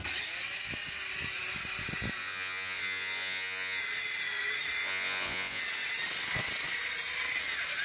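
Handheld electric rotary-blade meat trimmer switched on about half a second in and running with a steady high whine as it shaves the dried outer crust off a dry-aged beef rib. The pitch dips briefly near the end.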